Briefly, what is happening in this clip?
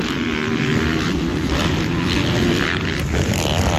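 Motocross dirt bike engines revving up and down hard as the bikes accelerate and back off on a dirt track, the pitch rising and falling throughout.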